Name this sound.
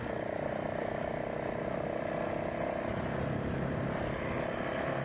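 motorcycle engine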